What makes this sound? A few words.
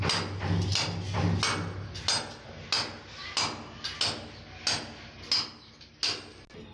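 hammer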